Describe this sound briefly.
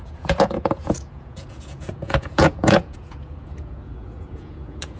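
Handling noises in an engine bay.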